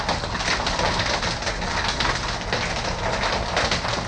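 Storm of gusting wind with driven rain and hail, heard as a loud steady rush with a deep rumble of wind on the microphone and scattered small ticks of hailstones.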